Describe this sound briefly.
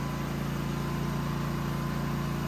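Genmax GM9000iED dual-fuel inverter generator's engine running at a steady speed.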